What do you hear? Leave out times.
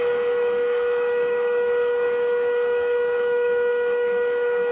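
DeWalt 735 thickness planer running with a steady high whine.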